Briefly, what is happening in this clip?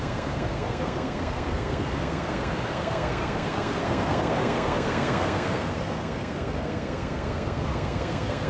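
Small surf washing onto a sandy beach.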